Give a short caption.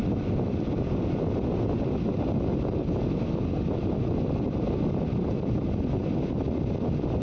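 Inside a Z20900 double-deck RER C electric train on the move: a steady low rumble of wheels and running gear on the track that holds an even level throughout.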